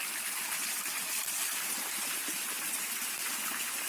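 Steady hiss and splatter of a water jet falling into a swimming pool. Two short clicks are heard, about one and a half seconds in and near the end, the second one louder.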